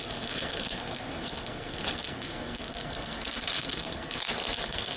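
Wrapping being crinkled and torn open by hand, a run of small irregular crackles, the loudest about four and a half seconds in.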